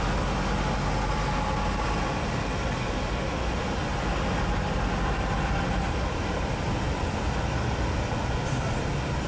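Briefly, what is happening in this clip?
Steady jet engine noise of a widebody airliner taxiing on the airport apron: a continuous low rumble with a faint whine over it.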